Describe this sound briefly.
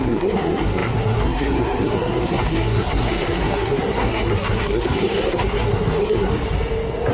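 A Kintetsu limited express, a 12200 series Snack Car set coupled to a 22000 series ACE set, runs along the platform. Its wheels click over the rail joints over a steady, slightly rising motor whine.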